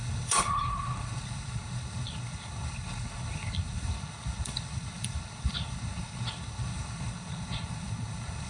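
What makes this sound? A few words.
capacitor discharge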